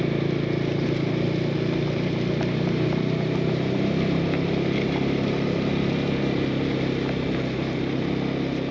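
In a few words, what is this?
vehicle engine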